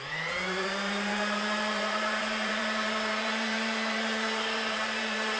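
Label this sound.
orbital sander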